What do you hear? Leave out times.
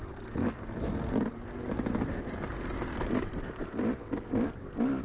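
Yamaha YZ250 two-stroke dirt bike engine running while it is ridden through a muddy rutted trail.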